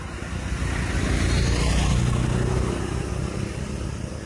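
A motor vehicle passing by, growing louder to a peak about halfway through and then fading away, its pitch dropping as it goes past.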